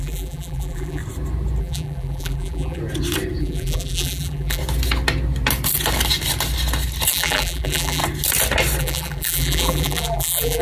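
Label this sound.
paper tearing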